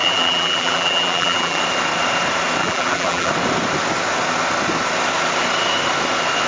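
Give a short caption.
Heavy farm machinery running steadily: the diesel engines of a New Holland 9682 four-wheel-drive tractor and a Claas Lexion 750 combine harvester at work in wheat.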